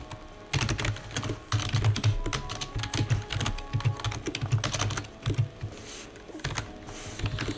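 Typing on a computer keyboard: a run of quick, irregular keystrokes with short pauses between bursts.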